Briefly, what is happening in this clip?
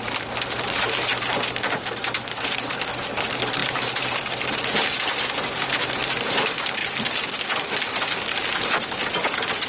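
Rain mixed with hail hitting the roof and windshield of a vehicle, heard from inside the cab as a dense patter of many sharp hits.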